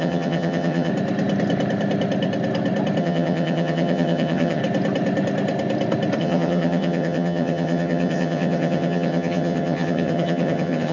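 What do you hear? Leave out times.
Boat engine running at a steady pace while under way, an even drone that holds throughout.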